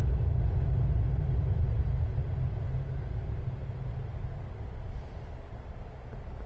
Alexanderplatz - Staircase
Staircase near Berlin Alexanderplatz. Quite windy. Aporee Workshop CTM.
Berlin, Germany